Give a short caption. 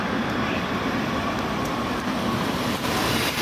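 Breda articulated light-rail car rolling slowly through a tight curve.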